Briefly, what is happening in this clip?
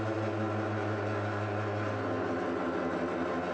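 Live amplified band playing a loud, distorted drone.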